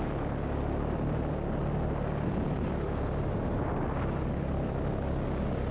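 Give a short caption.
Paramotor engine and propeller running at a steady throttle in flight, a constant drone with no change in pitch.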